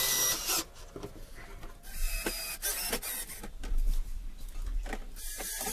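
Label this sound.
cordless drill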